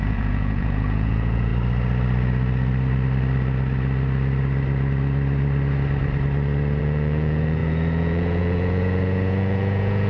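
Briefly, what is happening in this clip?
Sport motorcycle engine heard close up from the bike itself, running at low revs as it rolls slowly.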